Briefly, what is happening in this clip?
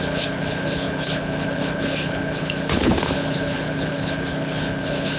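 Hands rubbing over bare forearms, skin on skin, in soft irregular strokes that come and go, over a steady electrical hum.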